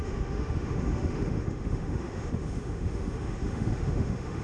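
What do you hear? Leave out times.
Heavy wind buffeting the microphone of a camera carried on a racing bicycle at speed, a steady rushing rumble with no let-up.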